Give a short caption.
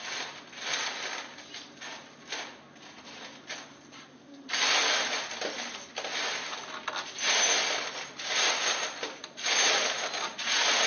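Metal clinking and rattling from a motorcycle exhaust muffler and its fitting hardware being worked into place by hand.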